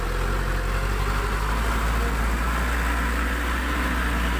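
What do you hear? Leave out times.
Mitsubishi Fuso dump truck's diesel engine working through deep mud, the revs climbing and falling away several times as the throttle is pushed and eased.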